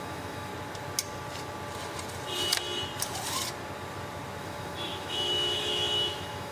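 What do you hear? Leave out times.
Engine oil dipstick being drawn out of and slid back into its tube.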